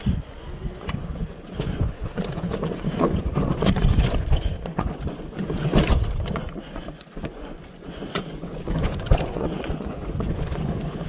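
Electric mountain bike riding over rough, rocky ground, with frequent sharp knocks and rattles from the bike and a steady low rumble of wind on the camera's microphone.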